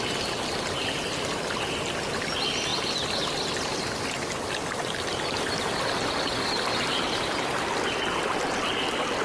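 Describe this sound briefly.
Steady rush of a flowing stream.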